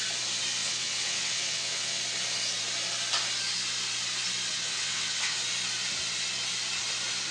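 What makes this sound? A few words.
hiss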